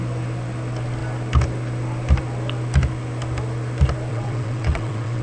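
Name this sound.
computer keyboard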